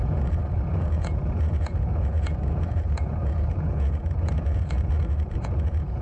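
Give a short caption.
Wind buffeting the microphone of a camera mounted on a moving bicycle, a steady loud low rumble, with small sharp clicks scattered throughout.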